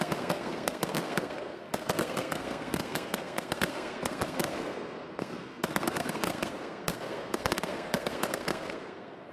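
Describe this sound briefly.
A fireworks battery's finale: volley after volley of aerial shells bursting in loud, sharp bangs over dense crackling, with white flashbang bursts among them.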